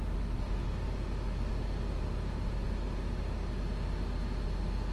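Tour coach's engine running, heard inside the cabin as a loud, steady low rumble, with a thin steady high whine over it.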